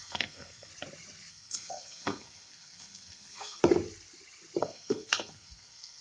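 Plastic spice jars being handled: lids lifted off and set back, and a plastic measuring spoon knocking in the containers, giving a string of short clicks and knocks, the loudest near the end.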